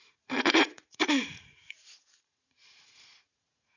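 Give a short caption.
A person sneezing.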